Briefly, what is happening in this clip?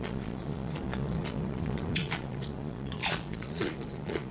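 Close-miked chewing of a deli sub sandwich.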